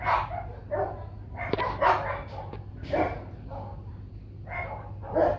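Dogs barking: a string of short barks, roughly one or two a second, over a low steady hum.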